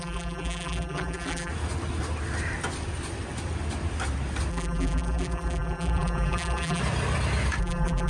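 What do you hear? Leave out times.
Street traffic.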